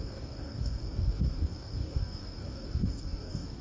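Insects trilling steadily at a high pitch, with a second insect's short, higher chirps repeating evenly two or three times a second, over scattered low bumps and rumbles.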